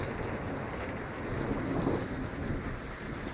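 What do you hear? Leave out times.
Steady rain falling, with thunder rolling.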